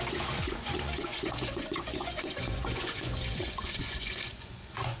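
Water poured from a plastic bottle into a metal cooking pot, splashing onto chicken pieces in a steady stream that stops about four and a half seconds in, followed by a short knock.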